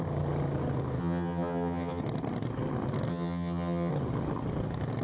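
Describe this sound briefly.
Racing lawn mower engine running hard, heard from on board in a dirt-track race.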